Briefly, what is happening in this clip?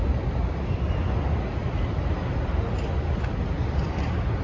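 City traffic ambience: a steady low rumble of passing vehicles, with a few faint clicks.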